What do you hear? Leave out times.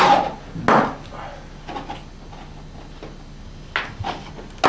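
Ping-pong balls hitting plastic cups and the tabletop in a beer pong game: a string of sharp clicks.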